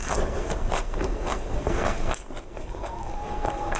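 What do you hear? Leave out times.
Close-miked chewing: a person eating rice and curry by hand, with steady crunching, wet mouth clicks and smacks. Her fingers mix rice on a banana leaf between bites.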